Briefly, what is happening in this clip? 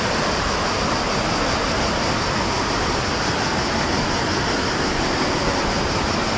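Rushing water of a waterfall's cascades: a steady, even roar with no change.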